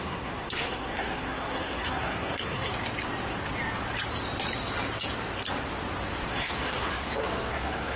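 Eating by hand: scattered small sharp clicks and smacks as roasted mutton leg is torn apart with the fingers in a stainless steel bowl and eaten.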